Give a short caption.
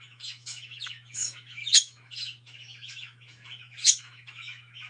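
Pet budgerigars chattering and warbling continuously.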